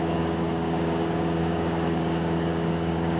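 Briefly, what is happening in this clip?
Single-engine light plane's engine and propeller droning steadily, heard from inside the cabin.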